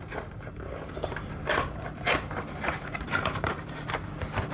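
A small cardboard blind box for a Space Marine Heroes miniature being opened and handled by hand: a run of scrapes and rustles of card with a few sharper clicks.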